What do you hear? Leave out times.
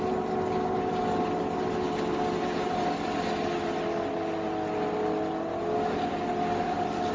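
Energreen ILF S1500 self-propelled boom mower running steadily under load, its engine and drive holding a constant hum while the boom-mounted mowing head shreds reeds and dry grass.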